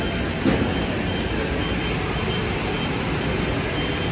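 Steady background noise of a buffet restaurant: a low rumble and hiss with no clear voices, and one short click about 0.5 seconds in.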